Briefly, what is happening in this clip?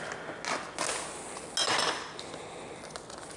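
Plastic vacuum-sealed meat packaging being handled: scattered crinkles and small clicks.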